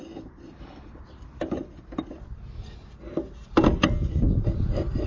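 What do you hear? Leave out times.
Hands working on a lawnmower's removed blade carrier and blades: scattered clicks and knocks.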